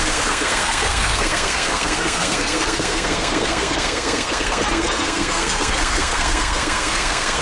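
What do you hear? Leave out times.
Water running steadily in a garden water feature, an even trickling hiss that does not change.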